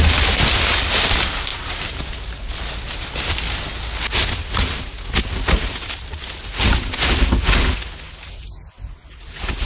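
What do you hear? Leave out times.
Leaves, twigs and vines rustling and snapping in thick undergrowth as someone pushes through the brush and tugs ivy vines from the trees.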